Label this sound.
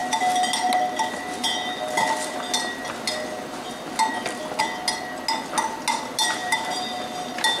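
cowbell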